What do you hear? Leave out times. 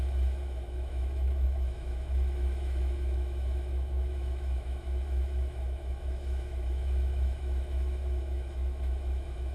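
Sportfishing boat's engines running steadily under way, a constant drone with a low rumble that swells and dips.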